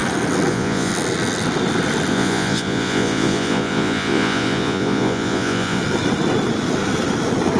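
UAZ off-roader's engine labouring steadily as it drives out of a deep snowy rut, mixed with wind buffeting the microphone in a blizzard.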